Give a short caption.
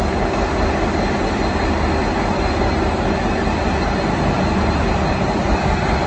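V/Line N class locomotive's EMD 645 V12 two-stroke diesel idling at a standstill: a steady low engine hum with no change in speed.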